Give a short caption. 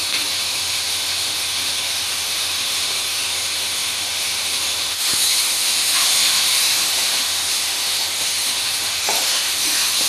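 Curry masala sizzling in hot oil in a black kadhai while a flat spatula stirs it, with occasional clicks and scrapes of the spatula against the pan.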